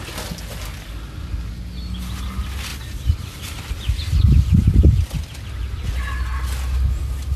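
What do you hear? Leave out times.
Chickens clucking in the background, with rustling, scraping and knocks as someone climbs about in a plastic window well.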